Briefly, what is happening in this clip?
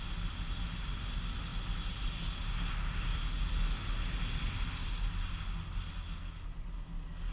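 Motorcycle engine running steadily under load on a climb.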